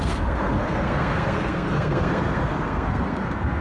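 City street background: a steady rumble of traffic with wind buffeting the phone microphone, and a brief high hiss about a quarter second in.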